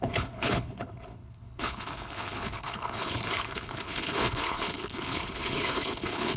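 A few short clicks, then from about two seconds in continuous crinkling of a clear plastic bag full of £2 coins being worked open in the hands.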